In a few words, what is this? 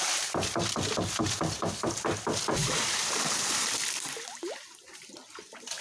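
paddle splashing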